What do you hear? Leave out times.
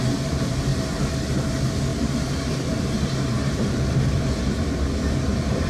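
Heritage train running along the line, heard from inside the passenger carriage as a steady rumble of wheels on rails.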